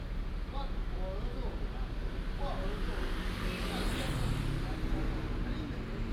The police are stopping a deceased father, Traffic sound